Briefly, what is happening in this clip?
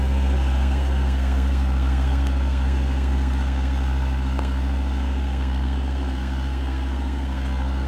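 Massey Ferguson MF50E backhoe's Perkins diesel engine running steadily.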